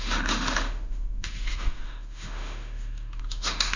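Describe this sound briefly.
Plastic tile-levelling clips and wedges being handled and pushed into place between wall tiles: a run of irregular clicks, scrapes and rubbing strokes, over a steady low hum.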